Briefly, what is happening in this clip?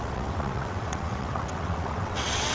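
A low steady rumble.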